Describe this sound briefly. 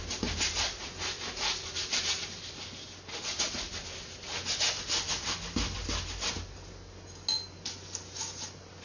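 Paintbrush scrubbing oil paint onto canvas in repeated irregular strokes.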